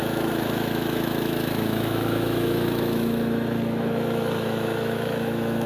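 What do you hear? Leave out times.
Walk-behind petrol rotary lawn mower running steadily while cutting grass.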